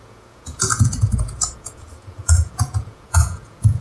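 Computer keyboard typing: faint, irregular key clicks, a dozen or so with short pauses between them.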